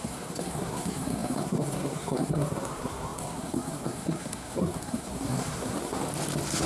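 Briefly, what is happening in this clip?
Oga binchotan sawdust-briquette charcoal catching in a chimney over an alcohol stove.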